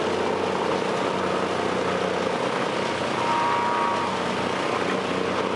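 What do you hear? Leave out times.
Asphalt paver's diesel engine running steadily at a constant pitch.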